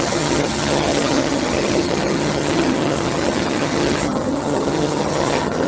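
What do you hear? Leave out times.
Victorian Railways K-class steam locomotive K190 and its red wooden heritage carriages rolling slowly past, steel wheels rumbling over the rails with a wavering squeal.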